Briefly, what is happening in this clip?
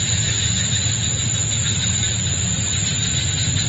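Steady high-pitched chorus of insects over a low, even rumble, continuing without a break.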